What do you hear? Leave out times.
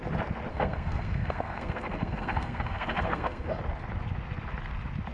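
Mountain bike riding downhill on a rough dirt and gravel track: wind buffeting the camera microphone over the tyres crunching on stones and the bike rattling over bumps.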